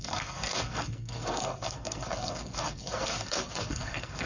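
Scissors snipping through a parcel's wrapping in a series of irregular cuts, with the wrapping crinkling as it is handled.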